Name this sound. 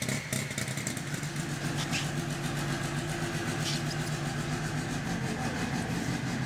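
car engine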